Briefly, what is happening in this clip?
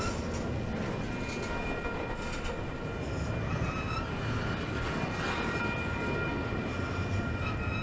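Model freight trains running past on a layout.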